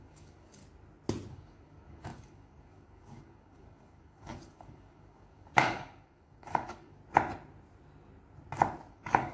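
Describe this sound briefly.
Kitchen knife slicing a ginger root on a plastic cutting board.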